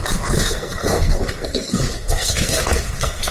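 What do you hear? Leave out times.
Stiff cardstock pieces being handled, flexed and set down on a cutting mat: a run of scattered paper rustles and light taps.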